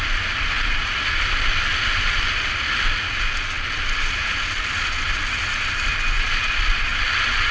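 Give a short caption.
Propain Tyee enduro mountain bike descending a forest trail at speed, heard from a helmet camera: tyres rolling over leaves and dirt with a steady hiss, and wind buffeting the microphone as a gusty low rumble.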